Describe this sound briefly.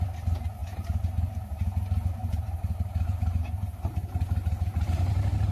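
Boat motor idling steadily with a regular low pulse.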